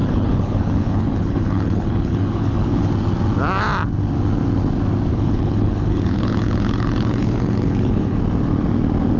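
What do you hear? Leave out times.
Harley-Davidson Dyna V-twin running steadily at highway cruising speed, heard close from an on-bike mic with constant wind rush.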